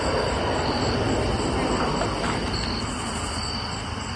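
Night insects, crickets, chirping: short high chirps repeating steadily, over a steady low rustling noise.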